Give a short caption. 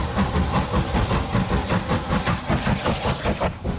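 Southern Railway Bulleid Pacific three-cylinder steam locomotive working hard.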